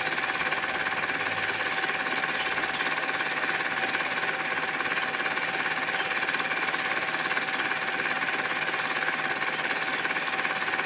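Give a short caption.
Film projector running steadily, its mechanism giving an even whirring clatter with a constant tone over it.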